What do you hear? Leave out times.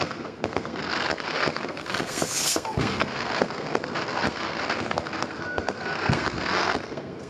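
Many fireworks going off at once: a dense, continuous run of bangs and pops, with several louder hissing, crackling bursts spread through.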